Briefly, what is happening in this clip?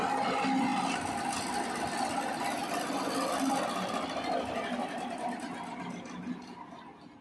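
Chaff cutter (kutti machine) chopping bamboo sticks fed into it as a power test: a steady machine hum under dense crunching and cracking of the cut bamboo.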